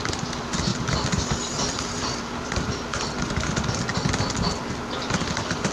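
Fast typing on a laptop keyboard: a quick, irregular run of faint key clicks.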